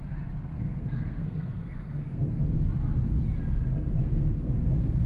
北投區大同里, Taipei City - MRT train sounds
under the track, MRT train sounds
Please turn up the volume a little. Binaural recordings, Sony PCM D100+ Soundman OKM II
Beitou District, Taipei City, Taiwan, 17 April, 21:06